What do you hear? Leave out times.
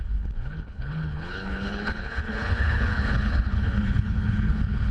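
Ski-Doo XRS snowmobile engine revving up and down as the sled is ridden through snow, its pitch rising and falling with the throttle.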